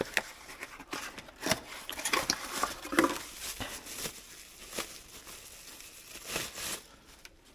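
Scattered light clicks, taps and rustling as an ATV stator is handled and turned over on a workbench, quieting near the end.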